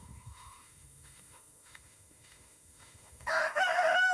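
A rooster crowing: one long, loud, held crow that starts suddenly near the end. Before it there are only faint scratches and a short rising call.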